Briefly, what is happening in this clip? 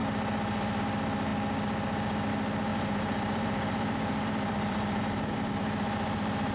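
John Deere 4045HF285 4.5-litre four-cylinder turbo diesel of a Multitek MG100 generator set running steadily with no load, heard from outside its sound-attenuated enclosure. The sound is an even hum with a steady higher whine over it, unchanging throughout.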